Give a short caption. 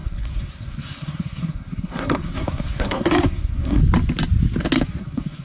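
Rice plants rustling and swishing as a person wades through a rice paddy.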